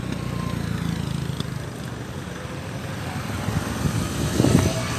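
Street traffic: vehicle engines running and passing close by in a steady low rumble, with a short louder burst about four and a half seconds in.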